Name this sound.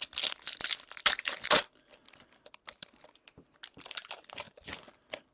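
card pack wrapper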